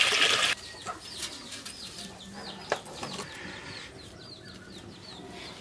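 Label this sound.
pouring water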